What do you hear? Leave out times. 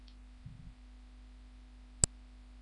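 Computer mouse clicks, about a dozen sharp single clicks spread out, several in quick pairs, over a steady low electrical hum.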